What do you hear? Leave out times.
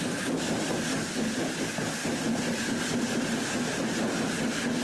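Steam-hauled passenger train running along the line, heard from a carriage window: a loud, steady noise of the carriage wheels on the track that does not let up.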